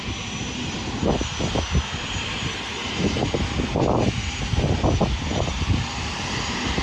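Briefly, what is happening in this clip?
Three-engined business jet taxiing, its engines giving a steady jet hiss and whine.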